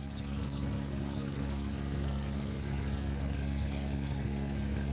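Insects, likely crickets, trilling steadily in a high rapid pulse, with a few short falling bird chirps in the first second or so, over a low steady hum.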